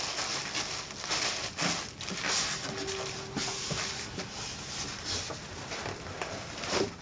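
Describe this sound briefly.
Thin plastic bag crinkling and rustling as it is worked off a loudspeaker, with scattered knocks and squeaks as the speaker is lifted out of its polystyrene packing.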